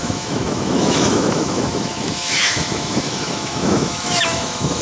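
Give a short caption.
Heavy road traffic with a large vehicle braking.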